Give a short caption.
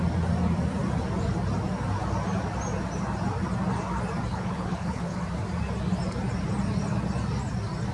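A steady low mechanical drone, with faint short high chirps scattered through it.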